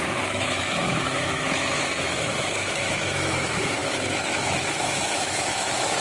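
Electric ice shaver's motor running steadily while a block of ice is pressed down onto its blade, grinding it into shaved ice. The sound is loud and unbroken.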